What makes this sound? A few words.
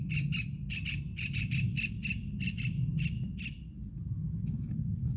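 kingfisher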